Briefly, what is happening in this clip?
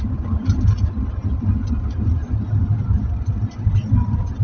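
Car driving on a highway, heard from inside the cabin: a steady low rumble of engine and road noise, with scattered faint clicks.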